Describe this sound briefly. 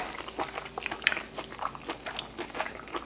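Close-up chewing of raw spot prawn meat: a steady run of small clicks and crunches from the mouth.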